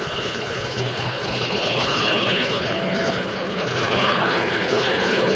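Heavy engines droning steadily, the low hum shifting up and down in pitch every second or so, with people's voices in the background.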